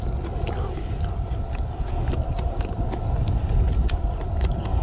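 Chewing frost-sweetened wild berries close to the microphone: irregular small crunches and clicks, over a low rumble.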